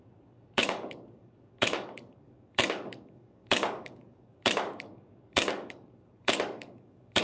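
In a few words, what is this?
airsoft pistol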